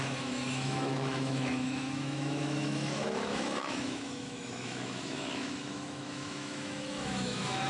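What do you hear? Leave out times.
Align T-Rex 600 Pro radio-controlled helicopter flying, its rotor and drivetrain whine running steadily and shifting pitch as it manoeuvres.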